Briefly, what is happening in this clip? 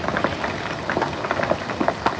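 Chicken wings deep-frying in hot oil in a wok.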